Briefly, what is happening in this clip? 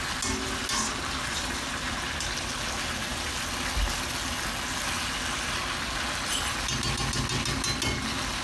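Sliced sausage, bell pepper and onion sizzling in a hot non-stick pan, a steady frying hiss as the sausage crisps. The stirring utensil clicks against the pan now and then.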